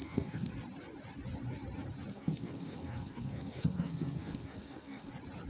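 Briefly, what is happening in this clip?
Crickets chirping in a fast, unbroken, high-pitched trill.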